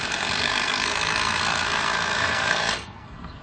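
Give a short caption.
A power drill runs with a brief burst.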